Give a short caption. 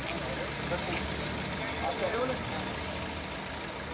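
A vehicle engine idling steadily under the indistinct chatter of a crowd.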